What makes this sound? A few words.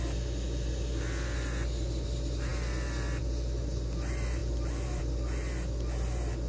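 electric motor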